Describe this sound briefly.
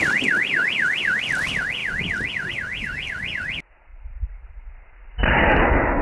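A big firecracker explodes underwater and the water column splashes down.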